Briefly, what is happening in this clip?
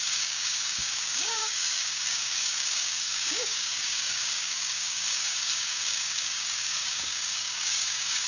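Shredded cabbage and sausage sizzling steadily in a hot stainless steel skillet on medium heat while being stirred and turned with a silicone spatula, with a few light knocks.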